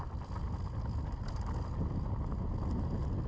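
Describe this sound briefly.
Mountain bike ridden fast down a dirt trail: a steady rumble of wind buffeting the camera microphone.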